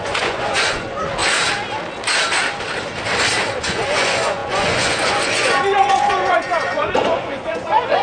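Plastic sheeting of a party tent rustling and flapping in a regular rhythm of about two strokes a second as it is yanked and torn, under shouting voices. The strokes stop about five and a half seconds in, leaving the voices.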